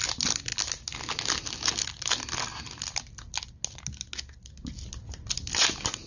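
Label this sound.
card pack wrapper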